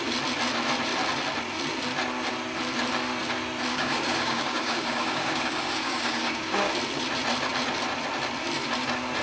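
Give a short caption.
3D printer running a print.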